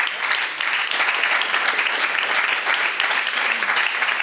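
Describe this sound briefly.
An audience applauding, a dense, steady clapping that holds at one level.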